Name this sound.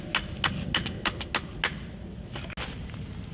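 hatchet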